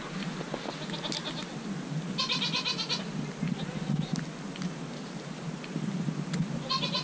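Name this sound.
goat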